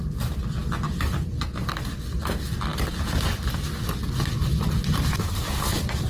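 Package wrapping being torn open and crinkled by hand: irregular short rustles and rips.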